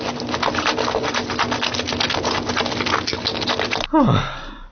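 Mukbang eating sounds: rapid wet smacking and chewing clicks, close and loud. They stop abruptly about four seconds in, followed by a short sound sliding steeply down in pitch.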